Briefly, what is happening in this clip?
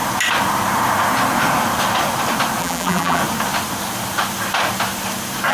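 Irregular light metallic clicks and taps of a measuring gauge being handled and tried against a freshly machined bronze pad, over a faint steady hum.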